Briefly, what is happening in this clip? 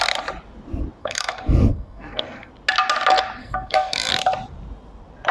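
Hand socket ratchet running down the cylinder head bolts on a Saab B204 engine, snugging them before torquing.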